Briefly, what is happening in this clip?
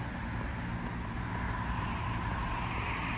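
Road traffic passing on a wet road, tyres hissing, over a steady low wind rumble on the microphone.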